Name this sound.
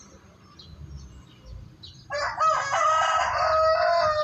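rooster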